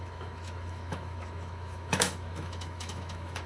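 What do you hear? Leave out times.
Scissors snipping through cardstock in small scattered clicks.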